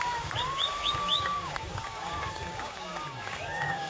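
Several spectators' voices calling out and cheering, one holding a long drawn-out call about half a second in, with a few short high rising chirps near the start. A low rumble of wind on the microphone runs underneath.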